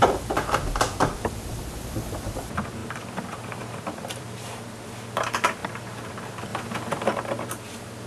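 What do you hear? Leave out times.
Scattered small clicks and taps of a precision screwdriver working out the bottom-cover screws of a Roborock S6/T6 robot vacuum, coming in short irregular clusters.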